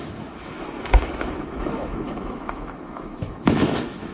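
Aerial firework shells bursting: two sharp bangs, about a second in and again near the end, each followed by a rolling echo, with smaller pops between.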